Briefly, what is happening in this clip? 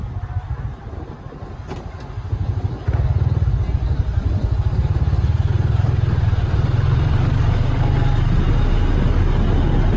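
Engine and road noise from riding alongside a Hyundai crane truck: a steady, loud mix of engines and rolling tyres.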